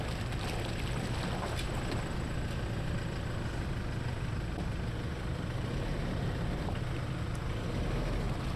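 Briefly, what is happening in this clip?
Off-road 4x4 vehicle driving on a trail: a steady low engine and drivetrain rumble, with a few sharp knocks and rattles now and then.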